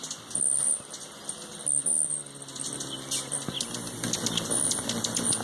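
Hummingbirds at a feeder: wings humming as they hover, with high squeaky chip calls, the two loudest about a half and one and a half seconds in. The humming grows fuller, with many quick ticks and chips, over the last couple of seconds.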